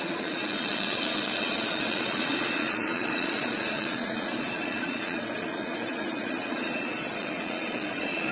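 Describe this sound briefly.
Roidmi Eve robot vacuum running on a rug.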